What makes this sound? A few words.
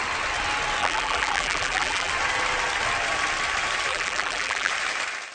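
applause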